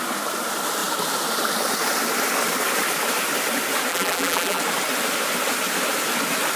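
Shallow, rocky creek running over stones: a steady rush of water that grows a little louder about one and a half seconds in.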